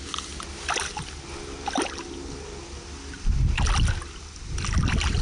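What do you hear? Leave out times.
A landing net being lowered into river water to let a small pike swim out: water sloshing and dripping, with scattered small splashes and clicks.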